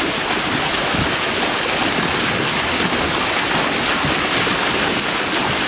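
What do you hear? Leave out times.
River water pouring over a weir into a churning pool, a loud, steady rush; the river is running high.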